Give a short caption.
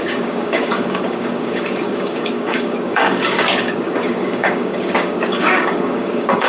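Wooden spoon stirring vegetable chunks in water in a stainless-steel stockpot, with scattered knocks against the pot over a steady low hum.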